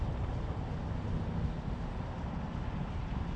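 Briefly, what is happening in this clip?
Steady low road and engine rumble heard from a moving vehicle, with wind buffeting the microphone.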